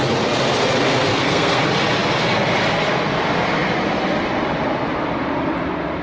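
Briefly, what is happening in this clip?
A four-engined Boeing 747 jumbo jet passes low overhead on approach to land with its landing gear down.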